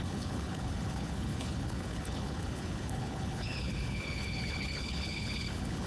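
A raccoon dog's single high, steady whining call, about two seconds long, beginning a little past halfway. It sits over a steady hiss with scattered drip-like ticks, like light rain.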